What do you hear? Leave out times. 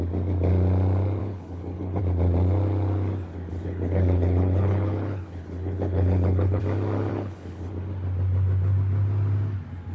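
Western Star heavy truck's diesel engine pulling hard, with about ten quick gear changes, each a short dip in the engine sound. The pulls between changes grow longer as the truck works up through the gears, and a faint high whistle climbs with the revs in each one.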